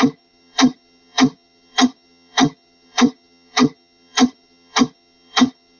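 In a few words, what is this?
metronome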